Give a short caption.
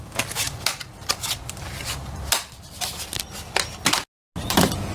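Thin aluminum sheet being bent and snapped by gloved hands into small tags, a few at a time: a run of irregular sharp snaps and clicks, with small metal pieces clicking onto the wooden bench.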